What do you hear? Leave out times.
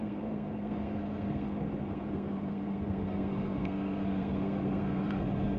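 A 1973 Yamaha RD350's air-cooled two-stroke parallel-twin engine running at a steady road speed under the rider.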